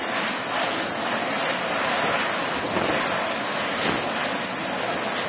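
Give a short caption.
F-35C Lightning II jet engine (Pratt & Whitney F135) running on a carrier flight deck.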